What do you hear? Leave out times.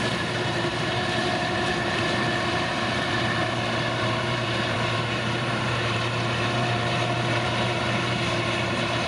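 Case IH 2166 Axial-Flow combine working under load while harvesting corn: its diesel engine, threshing rotor and corn header make a steady, loud mechanical drone with a strong low hum.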